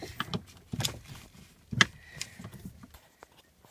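A few sharp knocks and clicks, the strongest about a second apart, then quieter near the end.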